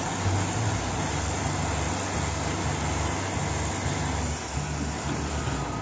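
Heavy diesel engines of large earthmoving machines, a wheeled Caterpillar machine and a crawler dozer, running steadily at a low, even note.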